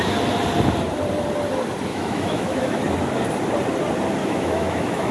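Wind rumbling on a phone's built-in microphone over surf washing onto the beach, a steady noise with no clear breaks.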